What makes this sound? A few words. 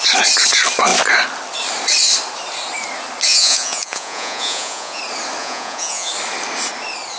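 footsteps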